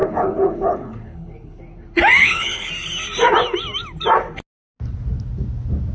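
A spitz-type dog gives a quick run of yips, then after a short pause a long howl that rises and wavers up and down in pitch before it stops abruptly.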